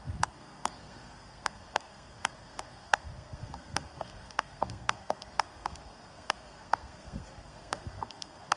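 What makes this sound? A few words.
push button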